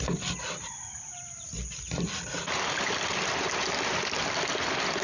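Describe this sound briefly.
Roosters crowing over outdoor cooking sounds, with sharp knocks and clicks throughout.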